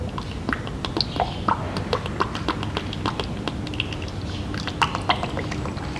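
Automatic transmission fluid glugging out of a four-litre plastic jug into a funnel that feeds through a hose into the transmission dipstick tube: a slow pour with irregular wet pops and clicks.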